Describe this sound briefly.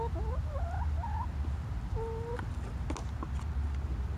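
Domestic hens clucking, with short bouts of drawn-out calls coming and going.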